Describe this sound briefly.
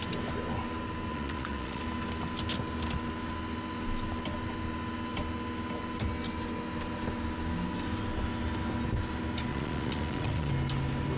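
King Air A100 cockpit during engine start: a steady electrical hum with a few switch clicks.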